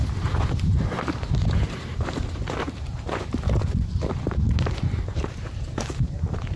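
Footsteps of a person walking on a gravel dirt road: short, uneven steps, each with a dull thud.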